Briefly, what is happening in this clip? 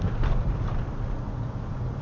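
Car driving along a city street at about 45 km/h, heard from inside the cabin: a steady low rumble of engine and tyre noise.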